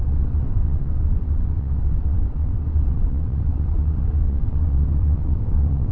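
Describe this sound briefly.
Kia Sonet cruising at a steady speed: the even, low rumble of its 1.5-litre four-cylinder diesel engine mixed with tyre and road noise.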